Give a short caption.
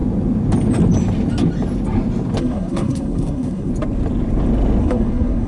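Steady engine and road rumble heard from inside a moving car's cabin.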